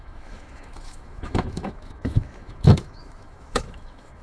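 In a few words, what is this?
knocks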